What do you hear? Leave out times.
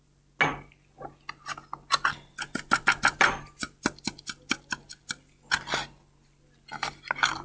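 Light taps and clicks of glassware being handled.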